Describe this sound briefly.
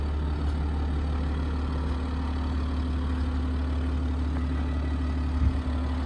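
Genesis GV80's 3.0-litre inline-six diesel engine idling steadily, a low even hum.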